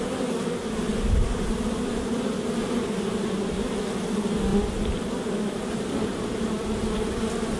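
Honey bees massed at a hive entrance, buzzing in a steady, even hum, with a brief low thump about a second in.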